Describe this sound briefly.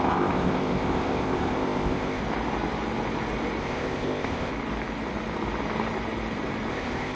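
Steady distant city traffic noise with a constant low hum underneath.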